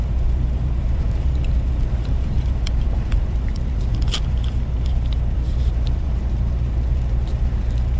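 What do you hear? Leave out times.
Inside the cab of a Scania truck cruising on the highway: a steady low drone from the diesel engine, tyre hiss on a wet road, and a few sharp clicks.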